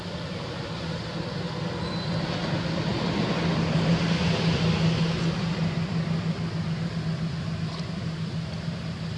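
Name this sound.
vehicle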